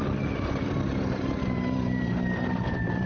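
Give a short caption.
Fire truck siren wailing in long slow sweeps.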